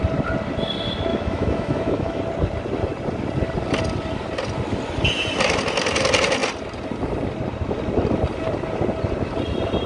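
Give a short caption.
Steady rumble of road and wind noise from riding along a city street in traffic.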